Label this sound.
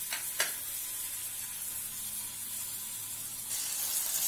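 frying oil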